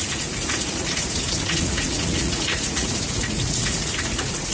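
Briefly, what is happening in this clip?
Steady rain falling, with many close drops ticking on hard surfaces.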